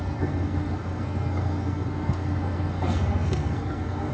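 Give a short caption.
Steady low background hum.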